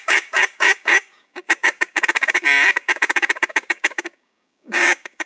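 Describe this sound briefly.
Duck call blown in a feed call.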